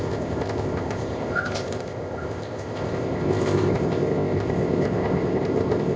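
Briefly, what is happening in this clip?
2021 Nova Bus LFS hybrid city bus heard from on board while it drives: the drivetrain runs under a steady whine over dense road and engine rumble.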